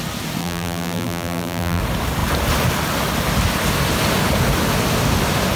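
Small sea waves breaking and washing up over the sand, a steady surf wash that grows louder about one and a half seconds in. Wind buffets the microphone with an uneven low rumble.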